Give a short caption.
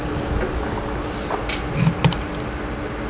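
A few short clicks of computer mouse and keyboard use.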